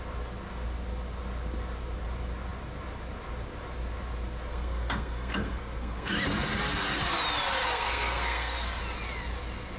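Small single-cylinder petrol engine on a cement mixer spun over with a cordless drill: a sudden loud start about six seconds in, then a whine that falls in pitch and fades over about three seconds as it slows. It comes close to starting but does not catch, just after its plugged carburettor main-jet passage was cleared.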